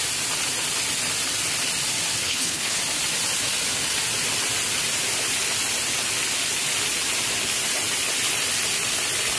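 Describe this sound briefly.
Waterfall heard from just behind its falling curtain of water: a loud, steady rushing hiss of spray and plunging water.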